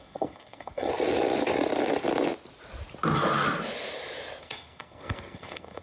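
Noisy sipping from a soda can, then a sudden loud burp a little after three seconds in that fades over a second or so.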